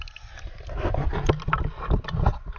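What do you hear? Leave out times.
Water sloshing and gurgling against a camera moving in and out of the water beside a swimmer and a bodyboard, with scattered sharp clicks and knocks.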